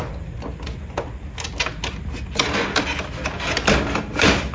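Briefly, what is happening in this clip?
Hard plastic parts of a SNOO bassinet's base being handled: irregular clicks and taps.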